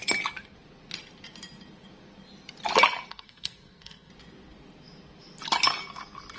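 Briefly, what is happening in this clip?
A metal ladle clinking against a glass bowl and ice cubes while scooping an iced drink and pouring it into a drinking glass.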